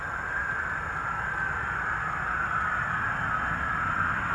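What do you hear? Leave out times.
Douglas DC-8's four jet engines whining on approach, growing steadily louder as the aircraft closes in, the whine slowly sinking in pitch over a low rumble.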